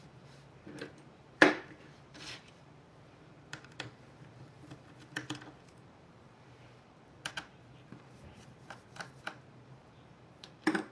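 Scattered small clicks and taps of hands handling a VIZIO CT15 laptop's display assembly, the LCD panel in its plastic back cover, with a sharper knock about a second in and another near the end.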